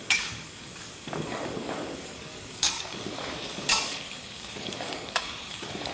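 Metal spatula stir-frying bottle gourd pieces in a wok: a steady scraping and rustling of the vegetables with a frying sizzle, broken by about seven sharp clanks of the spatula against the wok, spaced unevenly.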